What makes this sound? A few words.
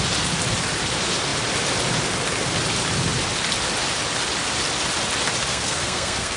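thunderstorm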